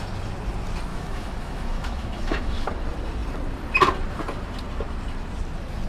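A steady low rumble with a few light clicks and one sharper metallic clink about four seconds in, as an e-bike is wheeled up and parked.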